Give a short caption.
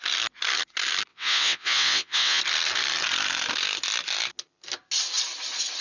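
Small magnetic balls clicking and rattling against one another as sheets and rows of them are slid and snapped into place, in bursts of rapid clicking and rustling scrapes.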